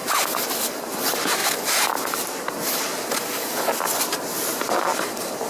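Snow brush sweeping packed snow off a car's windshield and hood: a series of irregular swishing scrapes with small crunches and clicks.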